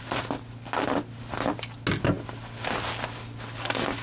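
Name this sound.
bubble wrap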